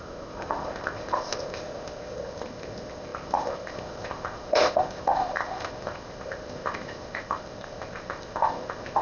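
Scattered light clicks and knocks, a dozen or so at irregular intervals, a few with a brief ring; the loudest comes about four and a half seconds in.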